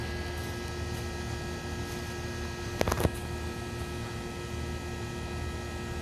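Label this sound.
hum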